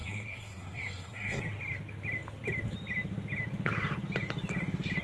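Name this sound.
bird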